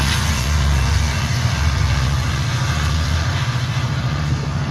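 Metrolink commuter train's diesel locomotive and coaches rumbling low and steady as the train pulls away, slowly fading, heard from inside a car.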